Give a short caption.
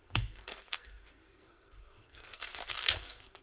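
Foil trading card pack wrappers being torn open and crinkled by hand, one rip after another, with occasional soft thumps.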